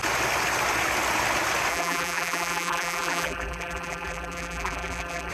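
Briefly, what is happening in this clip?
Steady running water, with scattered small clicks.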